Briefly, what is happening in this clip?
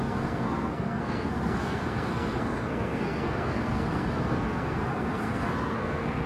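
Steady highway traffic, many vehicles running together.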